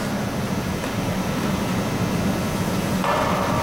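A steady low hum, and about three seconds in a short rush of noise as the athlete kicks explosively up out of a GHD sit-up.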